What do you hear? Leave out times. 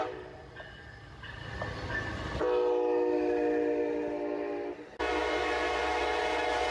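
Amtrak passenger train horns.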